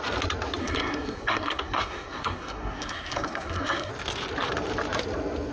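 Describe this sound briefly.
Wiring harness and plastic connectors being handled around a car fuse box: rustling of wires with scattered sharp plastic clicks.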